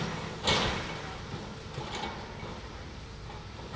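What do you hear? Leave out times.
Demolition excavator's diesel engine running, with scraping and crunching of concrete rubble under the machine at work.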